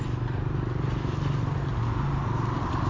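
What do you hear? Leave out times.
Street traffic.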